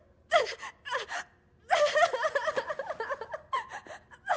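A young woman's voice gasping and breathing hard in short bursts, then a longer stretch of halting, breathy, upset vocal sounds.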